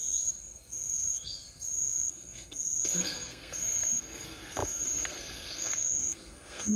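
An insect calling in high-pitched, evenly spaced pulses, about one a second, with short faint bird chirps between them. A brief low voice sound comes near the end.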